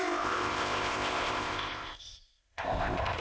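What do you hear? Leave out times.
Tractor engine idling steadily.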